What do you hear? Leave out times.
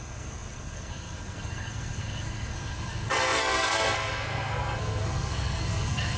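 An approaching freight train led by a Canadian National SD70M-2 diesel locomotive, its low engine rumble growing steadily louder.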